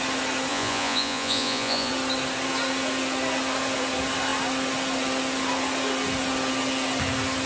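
A steady, unbroken hum over a constant hiss, with no change in pitch or level.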